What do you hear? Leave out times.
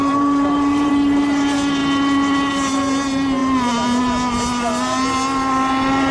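Radio-controlled racing boat's motor running at speed, a steady high drone.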